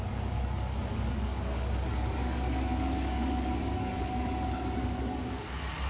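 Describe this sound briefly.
Motor yacht's inboard engines running under way, a loud steady low drone heard from inside the hull.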